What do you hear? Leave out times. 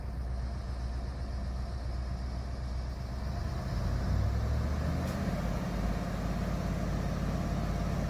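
Wirtgen W1900 cold milling machine's diesel engine idling steadily.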